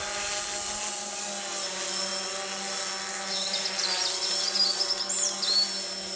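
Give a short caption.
Quadcopter drone flying overhead.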